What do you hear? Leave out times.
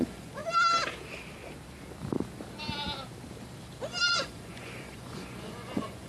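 Boer goat kids bleating: about five high-pitched bleats.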